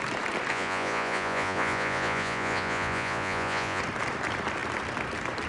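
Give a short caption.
The last chord of a wind ensemble fades out in the hall's reverberation.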